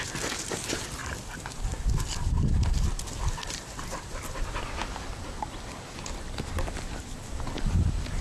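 Dogs snuffling and panting close up while nosing a stick on the ground, with scattered small clicks and crackles of twigs. Dull low rumbles come about two and a half seconds in and again near the end.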